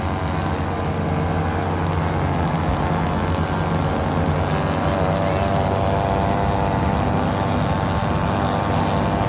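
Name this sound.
engine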